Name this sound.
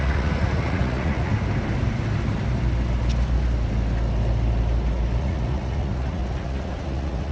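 engine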